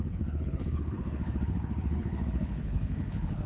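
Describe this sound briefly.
A siren wailing.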